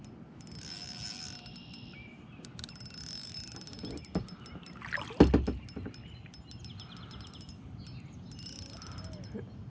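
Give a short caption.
Ultralight spinning reel ticking as a hooked bass is played against light line, the fish holding down in the weeds.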